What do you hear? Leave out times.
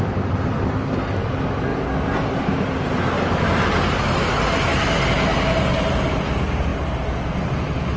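Road traffic pulling across a railroad crossing: pickup trucks towing trailers and a box truck driving through, their engines rising and falling in pitch as they accelerate and shift.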